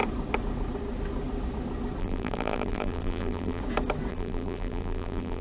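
Cessna 172 SP's four-cylinder Lycoming engine running at low power, heard as a steady drone inside the cabin, with a few sharp clicks scattered through it, including a quick run of clicks about two seconds in.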